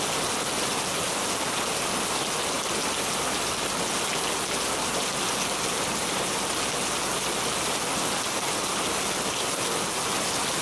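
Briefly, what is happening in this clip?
Steady, even rain-like hiss with faint fine patter and no separate knife strikes.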